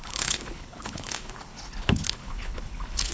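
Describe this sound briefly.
Choppy water sloshing and splashing against a kayak hull.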